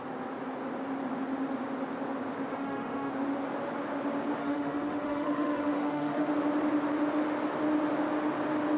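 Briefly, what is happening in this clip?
PKP Cargo ET41 twin-section electric locomotive passing slowly with its freight train, giving a steady whine that rises slightly in pitch over a rumble of running gear, growing louder as it comes past.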